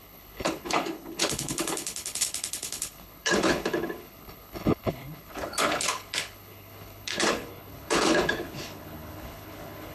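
A frying pan set down and shifted on a gas stove's metal grate, several separate clunks, the loudest near the end. Between them, about one and a half seconds in, a gas burner's spark igniter clicks rapidly, about ten clicks a second, for under two seconds.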